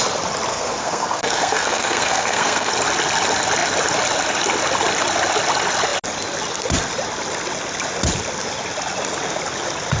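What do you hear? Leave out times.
Steady rush of a small stream, with the sharp pops and cracks of a wood fire burning.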